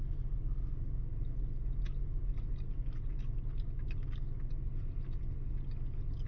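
People biting into and chewing a soft cream-filled sugar cookie, with scattered small mouth clicks. A steady low rumble from the car cabin runs underneath.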